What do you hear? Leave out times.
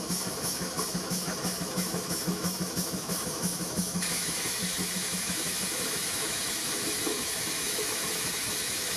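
Case steam traction engine running, belted to a circular sawmill, with steam hiss and mill machinery noise.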